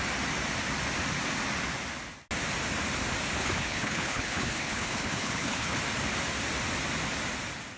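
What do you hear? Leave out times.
Waterfall pouring into a rocky plunge pool: a steady rush of falling water.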